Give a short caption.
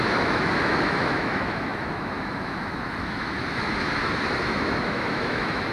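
Ocean surf breaking on a sandy beach.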